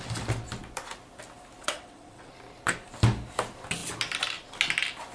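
A small screwdriver and screws being worked on the plastic underside of a Dell Inspiron 15R laptop: irregular clicks, scrapes and light taps, with one sharper knock a little past halfway.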